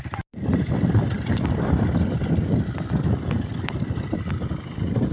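Enduro dirt bike engine running. The sound cuts out completely for a moment about half a second in, then comes back with a rough, uneven rumble and a few sharp ticks.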